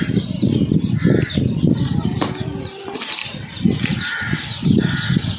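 Shuffling and handling noises as a steel lid of water is carried, over faint, high, short peeping of day-old chicks that grows clearer near the end.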